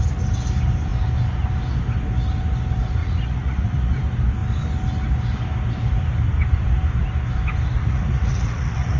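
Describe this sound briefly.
Steady low outdoor rumble.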